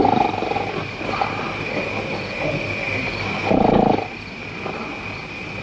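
An animal calling: a short call just after the start, then a louder, deeper grunt lasting about half a second around four seconds in, over the hiss of an old film soundtrack.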